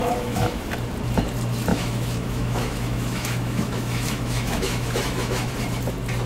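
Knife slicing through roasted beef sirloin on a plastic cutting board: soft, irregular clicks and taps of the blade and the meat against the board, over a steady low hum.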